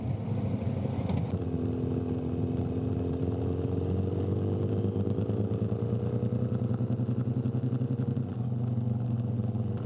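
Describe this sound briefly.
Motorcycle engine running at a steady low speed, its pitch rising and falling a few times as the throttle changes.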